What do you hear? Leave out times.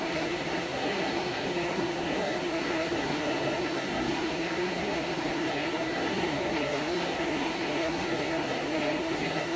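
Sandblast cabinet's blast gun running continuously, a steady hiss of compressed air and abrasive grit striking a metal engine fan, over a steady hum.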